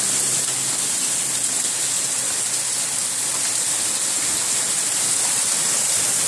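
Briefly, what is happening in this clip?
Heavy rain mixed with hail pouring down steadily.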